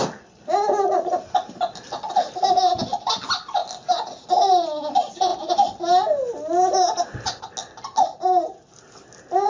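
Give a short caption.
A baby laughing in short repeated bursts, again and again, with brief pauses between fits.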